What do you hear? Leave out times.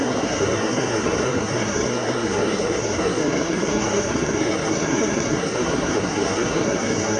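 Steady noise inside the flight deck of an Antonov An-124 Ruslan on approach, its four D-18T turbofan engines running evenly, with several faint steady whines in the noise.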